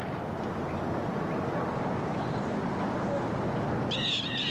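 Steady noise of a car driving slowly, with crows cawing outside once at the very start and again near the end.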